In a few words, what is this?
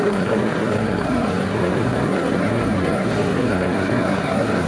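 metal lathe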